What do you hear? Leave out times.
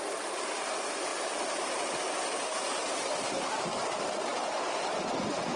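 Gauge 1 live steam model locomotive running, with a steady hiss and irregular puffs of exhaust.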